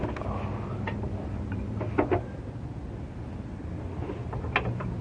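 A handful of scattered light clicks and knocks from hands working parts of a car's front suspension inside the wheel well, over a faint steady low hum.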